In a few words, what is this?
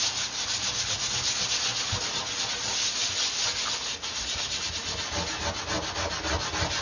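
scouring pad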